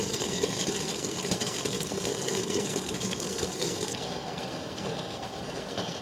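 Pots of water and maple sap at a hard boil: a dense, rapid, continuous bubbling.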